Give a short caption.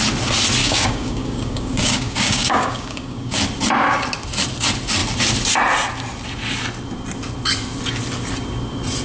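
Chef's knife slicing thin layers off the cut face of a half red cabbage on a wooden cutting board, trimming away the old, moldy surface.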